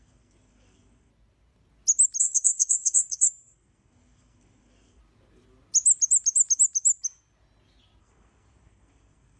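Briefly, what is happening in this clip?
Red-headed flowerpecker (kemade kepala merah) singing.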